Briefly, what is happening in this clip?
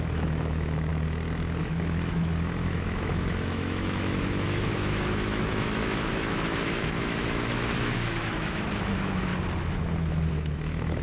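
Race car engine heard onboard at speed.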